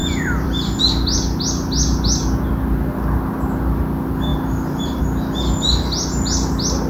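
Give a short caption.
Small songbird singing.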